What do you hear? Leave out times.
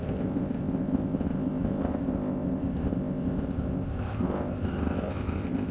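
Can-Am Outlander XMR 1000 ATV's V-twin engine running under way at a steady pace.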